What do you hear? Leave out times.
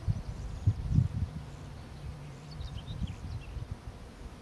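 Open-air ambience: small birds chirping at intervals, with two quick runs of about five short curved notes, while gusts of wind rumble on the microphone.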